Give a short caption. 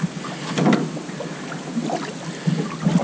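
Water splashing and lapping against the side of an aluminium boat as a hooked fish is hauled alongside and grabbed by hand, with a few light knocks.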